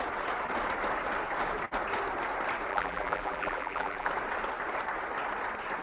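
Conference audience applauding: loud, dense, steady clapping that dies away at the very end.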